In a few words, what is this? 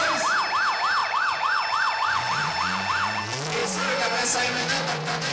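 siren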